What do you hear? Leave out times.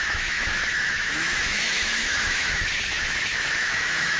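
Snowmobile running at speed over snow, heard from the rider's seat as a loud, steady rush of wind and engine noise with a steady high whine running through it.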